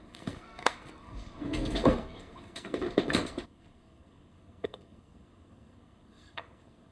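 Dishes and utensils clattering and knocking for about three seconds, then a few separate light clicks.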